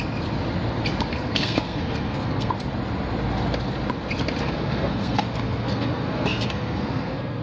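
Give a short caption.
Tennis rally on an outdoor hard court: scattered sharp racket-on-ball strikes and shoe squeaks over a steady low background hum.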